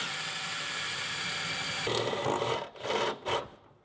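Cordless drill boring holes through the side of a Toyota Tacoma's bed: a steady run for about two seconds, then several short bursts as the trigger is pulsed.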